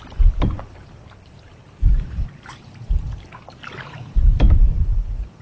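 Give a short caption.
Canoe paddling with a single-blade paddle.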